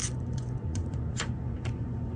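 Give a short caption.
Paper and card being handled on a table.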